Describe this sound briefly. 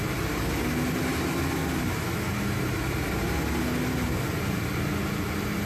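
Cabin sound of a LiAZ-5292.21 city bus under way.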